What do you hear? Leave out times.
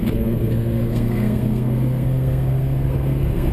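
1992 Nissan Sentra SE-R's 2.0-litre four-cylinder engine under hard track driving, heard from inside the cabin.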